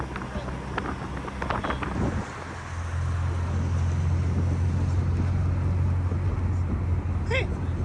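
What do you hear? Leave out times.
Engine and road drone heard inside the cabin of a moving Mitsubishi Lancer Evolution VI, with its turbocharged 4G63 four-cylinder.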